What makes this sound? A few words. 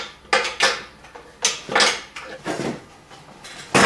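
wooden parts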